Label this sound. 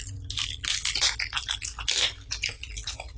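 plastic bag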